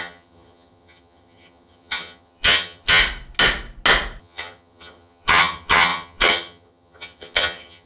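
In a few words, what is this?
impacts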